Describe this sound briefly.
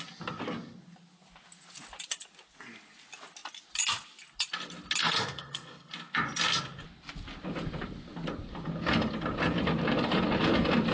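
Metal clanks and rattles of a small baler's PTO driveline and hitch being uncoupled by hand from a John Deere 2950 tractor.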